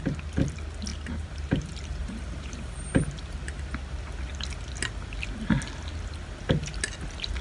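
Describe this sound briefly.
Eating sounds: a fork clicking and scraping on a ceramic plate, with chewing and slurping of noodles, over a steady low hum.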